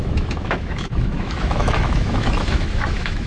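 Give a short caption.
Steady low rumble of wind and water around a small fishing boat, with scattered knocks and clunks as a string of lobster pots is hauled up over the side and handled on deck.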